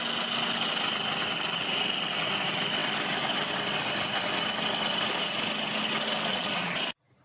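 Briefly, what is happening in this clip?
Westpoint food processor motor running steadily with a high whine as it kneads a stiff flour dough in its bowl.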